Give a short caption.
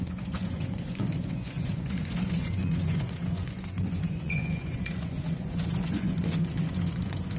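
Flow wrap packing machine running: a steady mechanical hum under a continuous crackling rustle of the metallised foil film being drawn through the former, with occasional sharp clicks.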